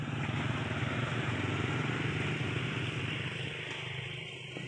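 Engine of a passing motor vehicle, running steadily and then fading away near the end, with a short click a little before it dies down.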